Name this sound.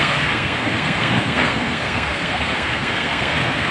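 storm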